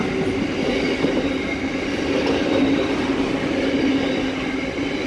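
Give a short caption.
Container freight train's wagons rolling past at close range: a continuous noise of steel wheels on the rails with steady ringing tones over it.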